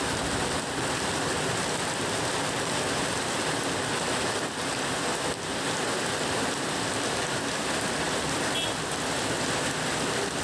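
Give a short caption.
Heavy downpour of rain on a paved road and roadside vegetation: a dense, steady hiss that holds without a break.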